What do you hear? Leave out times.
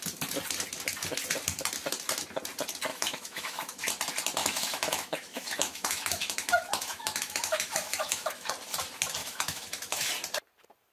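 A small dog whimpering and yipping in short, high cries over a rapid patter of clicks from its claws scrabbling on a hard, wet floor.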